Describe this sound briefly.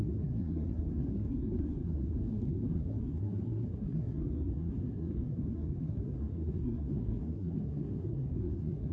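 Boeing 737 cabin noise during the takeoff roll and climb-out: the jet engines at takeoff power and the airframe give a loud, steady, deep rumble that holds unchanged through liftoff.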